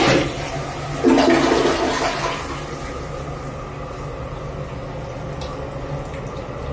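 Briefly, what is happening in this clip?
Dual-flush toilet flushed by pressing the push button on its cistern.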